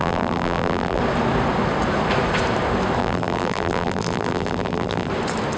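City street ambience: a steady hum of road traffic, with a few faint ticks and clicks, the sharpest about three and a half seconds in.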